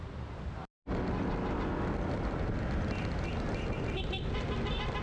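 Steady wind rush and road noise from riding a motor scooter, with the engine running underneath. The sound cuts out briefly just over half a second in, and a few short high beeps come near the end.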